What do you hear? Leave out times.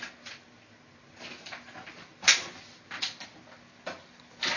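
Irregular rustles, knocks and thumps of clothing and bags being handled and packed into suitcases.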